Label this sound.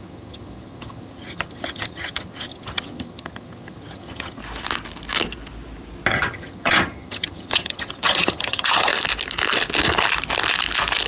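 plastic wrapper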